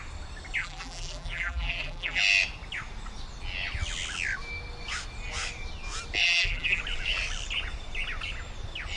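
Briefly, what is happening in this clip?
Chorus of tropical forest birds: many overlapping chirps and short calls.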